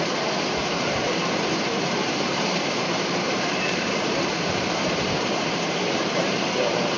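Steady murmur of a crowd of spectators, with indistinct chatter.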